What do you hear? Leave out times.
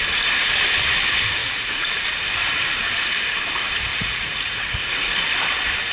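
Sea water sloshing and lapping around a sit-on-top kayak as it is paddled through a sea cave and a narrow rock channel. A steady low rumble runs under it, with a few small knocks.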